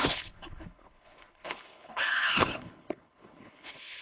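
A short noisy burst at the start, then a brief wavering high-pitched cry about two seconds in, and near the end a drawn-out high hiss like a snake's.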